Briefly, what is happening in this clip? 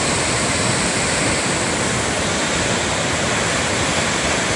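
Tall waterfall rushing in a steady, unbroken roar, with a thin steady high whine running over it.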